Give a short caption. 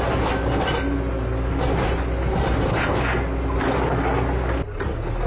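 Electric motors and gearboxes of a Huina RC excavator whirring steadily as the boom swings and the bucket digs, with gritty scraping from the soil.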